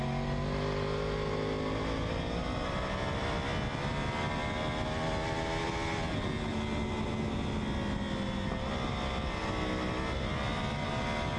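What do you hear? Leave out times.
2009 Yamaha R1's crossplane inline-four engine pulling hard at racing speed.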